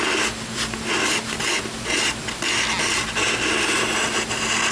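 Mechanical pencil scratching across paper in a run of short sketching strokes, a few a second.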